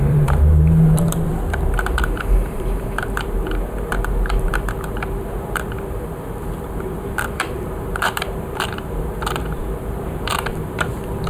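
Scattered, irregular clicks of a computer mouse and its scroll wheel, some in quick little runs, over a steady low hum.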